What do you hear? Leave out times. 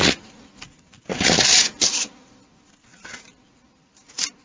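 Knitting needles working chunky yarn.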